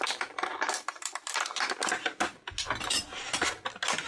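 Irregular clicking and tapping of hard plastic: action-figure accessories and the plastic packaging tray being handled.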